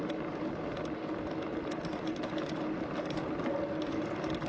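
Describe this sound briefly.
Knobby mountain bike tyre rolling fast over cobblestones, heard close from a rear-wheel-mounted camera.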